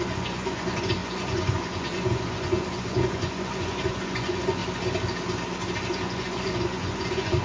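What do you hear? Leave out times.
Aquarium pump running with a steady hum at a few fixed pitches, under a constant fine trickle of moving water in a large fish tank.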